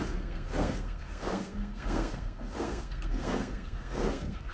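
Short straw broom sweeping a carpet: a rhythmic swishing of bristles, about two strokes a second.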